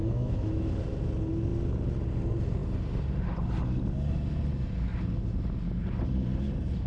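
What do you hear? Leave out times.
Honda CB750 K0's air-cooled inline-four through a Delkevic stainless 4-into-1 exhaust with a megaphone silencer, heard from the moving bike. The exhaust note rises and falls repeatedly as the rider accelerates, over a steady rush of wind.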